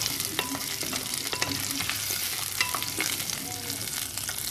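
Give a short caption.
Whole shallots, garlic cloves and ginger sizzling in hot oil in a clay pot.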